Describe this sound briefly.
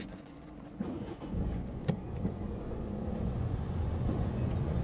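Car pulling away and driving along a street, heard from inside the cabin.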